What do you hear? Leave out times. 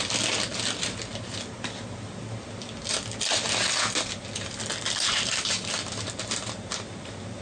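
Foil trading-card packs being torn open and their wrappers crinkled by hand, in irregular bursts of tearing and rustling with short quiet gaps between them.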